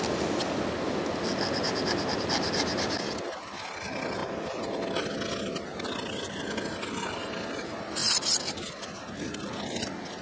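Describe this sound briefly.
A blade scraping old gasket sealant off the metal mating flange of a machine gearbox in quick, repeated strokes.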